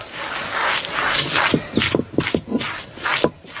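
Stone batán grinding guiñapo (dried sprouted maize): the rocking upper stone makes a gritty crushing scrape over the grain on the stone slab, with a run of sharp knocks in the second half as it rocks against the slab.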